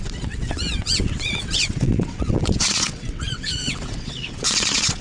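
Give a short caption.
Footsteps crunching on landscape gravel.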